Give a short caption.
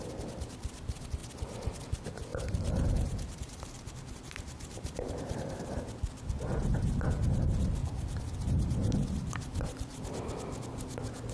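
Fingers rubbing and scratching close to the microphone.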